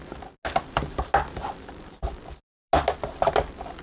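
Plastic drive-bay cover on a laptop's underside being pressed and clipped into place: a series of light, scattered clicks and taps, with two brief dropouts to silence.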